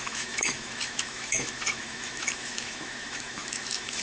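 Metal fork clinking against a plate as food is scooped up: two sharp clicks about a second apart in the first half, then a few faint ticks.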